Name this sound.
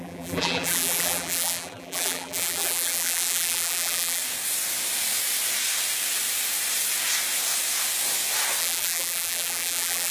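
CNC router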